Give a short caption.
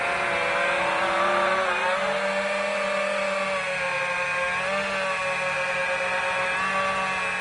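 FPV quadcopter's brushless motors whining: several tones at once whose pitch keeps rising and dipping with the throttle.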